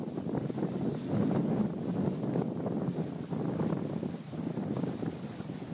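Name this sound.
wind and skis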